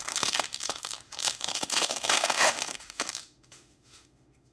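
Foil wrapper of an Upper Deck hockey card pack being torn open and crinkled by hand: a dense crackle lasting about three and a half seconds, then a few faint ticks.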